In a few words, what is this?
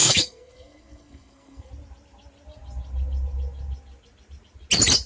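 lovebird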